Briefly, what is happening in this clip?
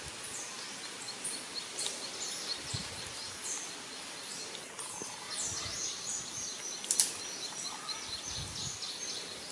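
Outdoor forest ambience with birds chirping.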